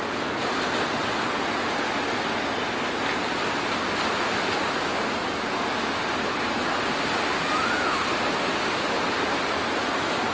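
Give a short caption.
Ocean surf washing onto the beach: a steady, unbroken rush of breaking waves.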